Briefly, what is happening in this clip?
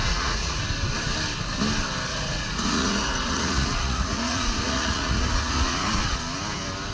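Dirt bike engine revving up and down over and over as it is ridden, with a steady rushing noise underneath.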